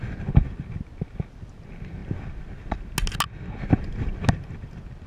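Fly line being stripped and cast: a dozen or so sharp clicks and knocks at uneven intervals, bunched about three seconds in, over a steady background hiss.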